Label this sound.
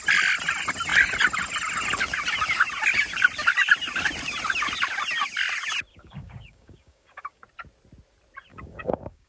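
chicken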